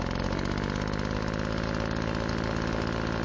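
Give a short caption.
An engine sputtering with irregular pops.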